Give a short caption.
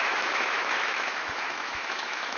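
Audience applauding steadily.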